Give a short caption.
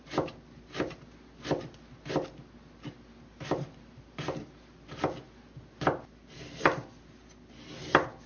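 Kitchen knife slicing radish and carrot on a wooden cutting board, each stroke ending in a sharp knock of the blade on the board.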